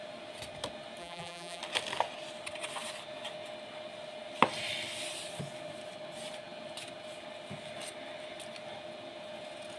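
Sheets of paper and card being shifted and handled on a cloth-covered table: soft rustling and light taps, with one sharp click about four and a half seconds in, over a steady hum.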